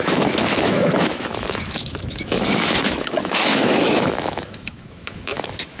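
Footsteps crunching through packed snow, with jacket fabric rustling against the chest-mounted microphone. A few sharp clicks and knocks near the end come from handling the ice-fishing rod.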